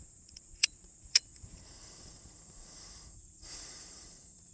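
Two sharp metallic clicks about half a second apart: the hammer of an Armi San Paolo replica Colt 1860 Army percussion revolver being thumbed back to cock it for the next shot.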